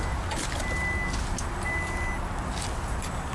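Power liftgate of a 2008 Chrysler Town & Country unlatching with a click, then its warning chime beeping three times, about once a second, as the gate rises. A few faint clicks follow.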